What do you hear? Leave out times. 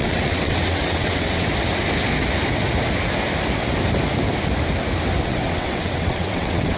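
Sea waves breaking and washing up a pebble beach, a steady surf noise, with wind rumbling on the microphone.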